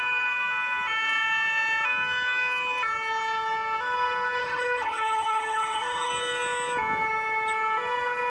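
Emergency vehicle's two-tone siren, alternating between a higher and a lower pitch about once a second, over faint street noise.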